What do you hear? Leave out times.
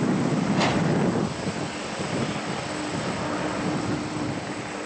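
Twin jet engines of a Boeing 777 freighter running as it moves along the runway: a steady hum with a thin high whine. Gusts of wind buffet the microphone in brief rushes.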